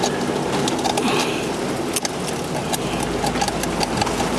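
1940s Chevrolet truck's gas straight-six being cranked over by its starter, turning over steadily without catching.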